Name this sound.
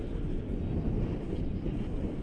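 wind noise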